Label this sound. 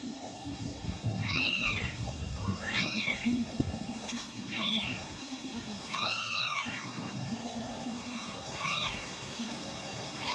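kitten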